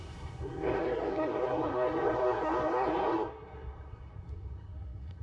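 Multi-chime air horn of an approaching Amtrak passenger locomotive sounding one long blast for the grade crossing. Several tones are held together, beginning about a second in and cutting off sharply about two and a half seconds later, over a low rumble from a car passing close by at the start.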